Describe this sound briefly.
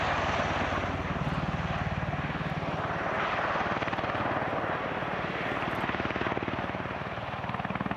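V-22 Osprey tiltrotor flying in helicopter mode with its nacelles tilted up, descending on approach. Its two big proprotors chop with a fast, even beat over the turbine engines' steady noise.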